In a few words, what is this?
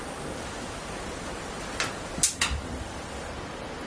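oven igniter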